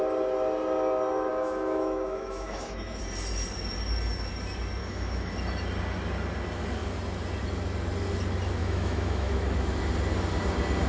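Commuter train horn sounding a chord of several notes, cutting off about two and a half seconds in. It is followed by the deep engine rumble of the passing train's F40PHM-2C diesel locomotive, which grows louder as the locomotive at the rear of the train comes by.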